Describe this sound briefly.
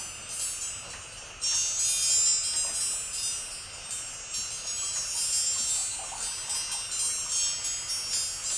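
Small, high-pitched chimes played by hand as improvised percussion.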